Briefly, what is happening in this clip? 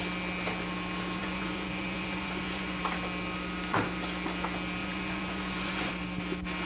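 Steady electrical mains hum, with a few short, sharp clicks scattered through it.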